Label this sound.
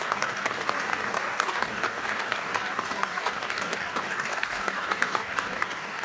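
audience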